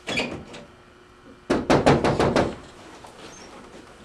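Knocking on a door: a short cluster of about three raps, then a quicker run of about seven raps about two seconds in.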